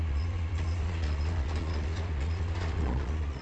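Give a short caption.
Automated side-loader garbage truck running with a heavy low rumble while its arm lifts and dumps carts.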